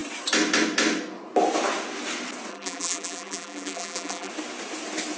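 Close-up cleaning sounds: a cloth wiping over a ceramic toilet, then scrubbing foamy cleaner on a glass shower screen. The rubbing is irregular, broken by clicks and knocks.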